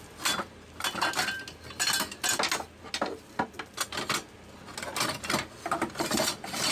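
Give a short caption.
Cookware and utensils being handled at a gas stove and counter, clattering.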